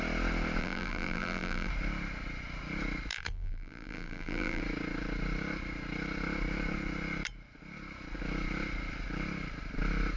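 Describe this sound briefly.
Dirt bike engine running along a trail, its revs rising and falling with the throttle. Sharp knocks and clatter come through here and there.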